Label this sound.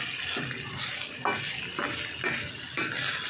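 frying rice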